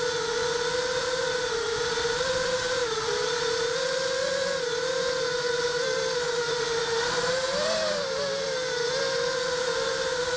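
ZMR hexacopter's six brushless motors and propellers whining steadily in flight, heard from a camera on board; the pitch wavers slightly with the throttle and rises briefly about eight seconds in.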